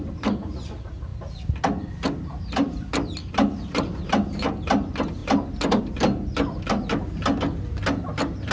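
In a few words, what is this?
chicken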